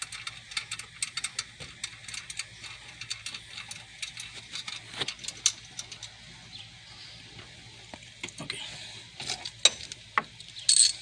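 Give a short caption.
Socket ratchet clicking in short runs, with pauses and scattered knocks between, as a 10 mm airbag mounting bolt is tightened.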